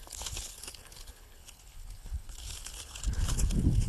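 Dry, dead sunflower leaves and stalks crackling and rustling as a person pushes through them on foot, with scattered small snaps.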